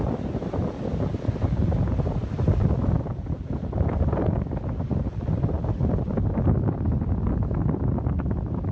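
Wind buffeting the microphone over lake waves breaking and washing against a rocky shore. A higher hiss in the mix dies away about two and a half seconds in.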